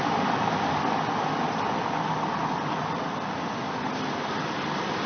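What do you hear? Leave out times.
Steady background rumble of street traffic.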